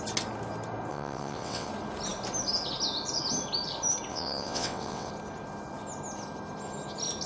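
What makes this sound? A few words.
songbird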